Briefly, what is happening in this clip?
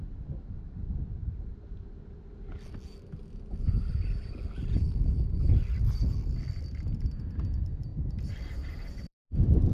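Wind rumbling on the microphone on an open fishing boat, with water lapping at the hull.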